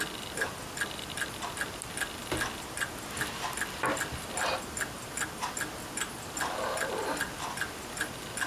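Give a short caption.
Mechanical pocket watches ticking, a rapid, even ticking, with a few louder single clicks and a brief rustle in between.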